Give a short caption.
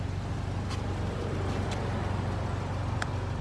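Toyota Celica GT-Four ST205's turbocharged 3S-GTE four-cylinder idling steadily through a Fujitsubo Super Ti exhaust, a low even hum. A few faint ticks sound over it.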